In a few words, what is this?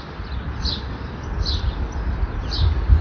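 bird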